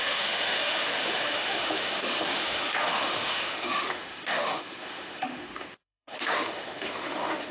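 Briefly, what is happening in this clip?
Water poured into hot oil and frying brinjal in an aluminium pressure pan sizzles loudly.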